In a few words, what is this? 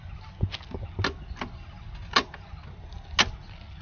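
railway switch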